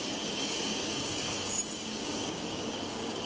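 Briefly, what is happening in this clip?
SNCF electric locomotive hauling Corail coaches passing slowly close by, with a steady hiss and hum.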